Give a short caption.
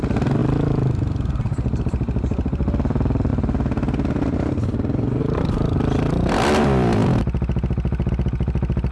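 Rally car engine revving hard, its pitch rising and falling.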